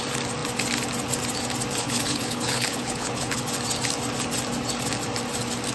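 Tajín seasoning shaken from its shaker bottle: a light, irregular patter of small clicks as the granules fall onto a block of cream cheese and parchment paper, over a steady low hum.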